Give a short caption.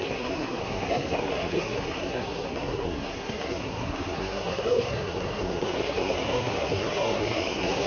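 A mountain creek rushes steadily over rocks and small cascades.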